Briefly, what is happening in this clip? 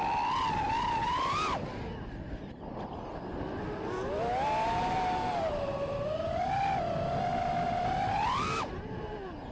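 FPV drone's electric motors whining from close by, the pitch rising and falling with the throttle.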